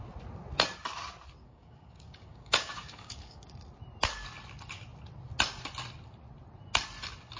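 A bat smashing the plastic remains of an RC car against a concrete sidewalk: five hard hits, roughly one every one and a half seconds, each followed by smaller clatters of broken pieces.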